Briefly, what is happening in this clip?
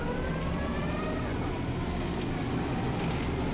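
Neoplan/ELBO N4007 city bus heard from inside the cabin while under way: steady engine and road rumble.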